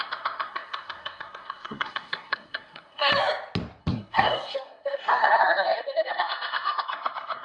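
Children laughing hard: a long run of quick ha-ha pulses, a few loud bursts about three seconds in, then longer, drawn-out laughs.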